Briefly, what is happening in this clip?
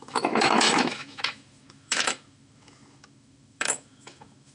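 Steel parts clinking and rattling as the indicator ring is worked off the handwheel shaft of a cast iron X/Y table.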